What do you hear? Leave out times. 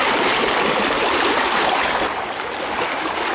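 Sea water washing and sloshing among the concrete tetrapods of a breakwater, an even rushing hiss with small irregular splashes.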